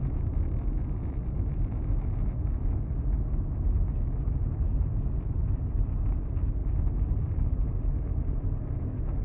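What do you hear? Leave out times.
Steady deep rumble of a car driving at highway speed, heard from inside the cabin: tyre, road and engine noise blended together.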